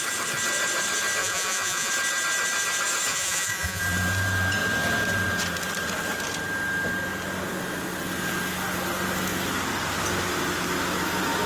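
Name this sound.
car engine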